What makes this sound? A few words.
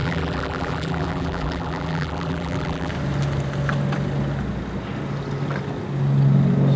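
ship engine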